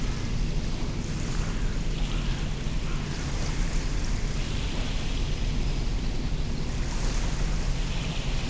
Am Molenkopf, Köln, Deutschland - ship upstream
heavy ship going slowly upstream